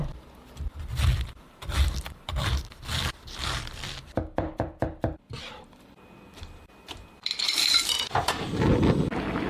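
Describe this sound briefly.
Kitchen work sounds: a run of sharp knocks as a cleaver chops through a pineapple on a wooden cutting board.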